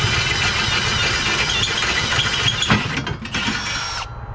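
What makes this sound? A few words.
angle grinder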